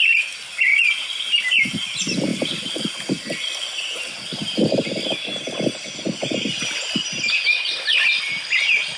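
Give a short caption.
Small birds chirping and calling in quick, short high notes throughout.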